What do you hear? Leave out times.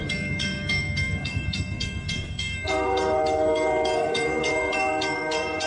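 Canadian Pacific locomotive horn sounding its crossing signal, two long blasts, a short one and a long one.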